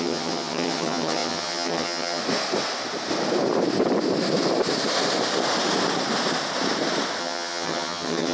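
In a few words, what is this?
ocean waves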